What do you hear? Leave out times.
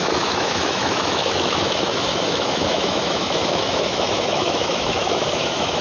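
Steady rush of running water: an even, unbroken hiss of flowing water with no distinct splashes or tones.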